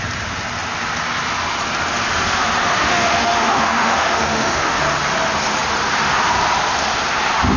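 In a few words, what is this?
thunderstorm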